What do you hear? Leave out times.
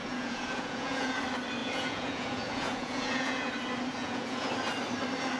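Freight cars of a BNSF intermodal stack train rolling steadily past: wheels on rail with a clickety-clack over the joints and faint wheel squeal.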